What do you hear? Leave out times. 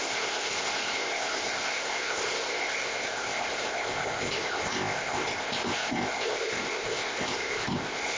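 Automatic shrink-wrapping machine for bottled-water packs running.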